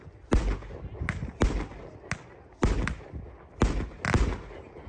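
A 25-shot 200 g firework cake firing, about eight sharp bangs at uneven half-second to one-second intervals, each followed by a short echo.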